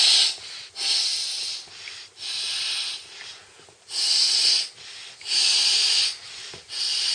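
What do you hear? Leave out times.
Breaths blown by mouth into a vinyl air mat's valve.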